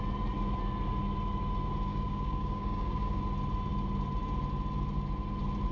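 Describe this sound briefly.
Mosquito XET helicopter's small turbine engine running at a steady speed: a constant whine over a low rumble.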